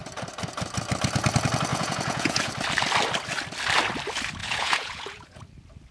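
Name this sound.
engine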